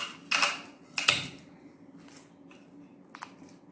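Sticky tape and paper handled as a rolled paper tube is taped: three short rustles in the first second and a half, then a few faint taps.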